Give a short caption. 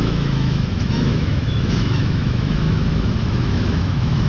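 Scooter and motorbike engines running at walking pace in slow, crowded lane traffic, a steady low rumble with no pauses.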